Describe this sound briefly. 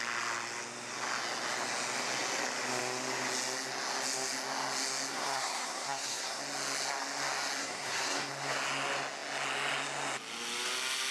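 A pressure washer's 14 HP Kohler gasoline engine runs steadily while the high-pressure water jet hisses against mud-caked excavator tracks.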